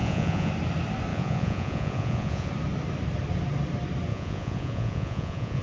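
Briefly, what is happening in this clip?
A Sydney Trains Waratah double-deck electric train running past along an underground station platform. Its wheels rumble on the rails while the traction motors give several steady whining tones that drift gently in pitch.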